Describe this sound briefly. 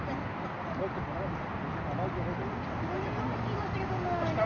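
Several people talking to one another, over a steady low background hum.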